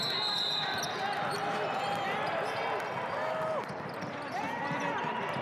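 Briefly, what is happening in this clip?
Basketball game in play in a large gym: a ball dribbling and bouncing on the hardwood floor amid the voices of players and spectators, with a few short high-pitched tones.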